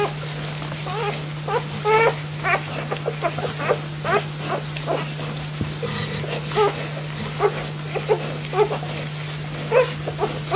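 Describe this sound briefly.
Three-day-old flat-coated retriever puppies squeaking and squealing while suckling.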